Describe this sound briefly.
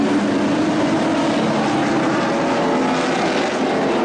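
A pack of short-track race trucks running at racing speed, their engines loud and steady. The engine notes rise and fall over and over as the trucks accelerate down the straights and lift for the turns.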